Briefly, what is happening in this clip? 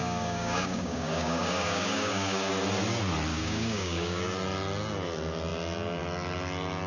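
Small-displacement motorcycles revving hard in a drag race, their engine pitch climbing and dropping again and again as they rev and shift.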